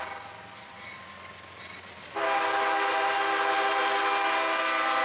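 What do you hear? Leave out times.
A CSX freight locomotive's air horn sounds three blasts as it approaches.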